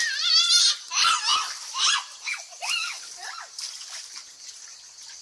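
A young girl squealing and shrieking excitedly in a string of high calls, the first one wavering and rising, while water splashes in a small inflatable paddling pool.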